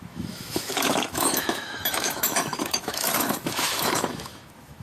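Loose metal hand tools (a wrench, screwdrivers, bolts, Allen keys) clattering and clinking as a hand rummages through a cardboard box of tools, looking for an Allen key; the rattling dies down near the end.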